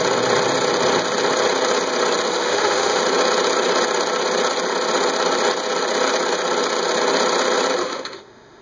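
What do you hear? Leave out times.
Vintage Bernina Record 830 sewing machine stitching a decorative pattern through fabric.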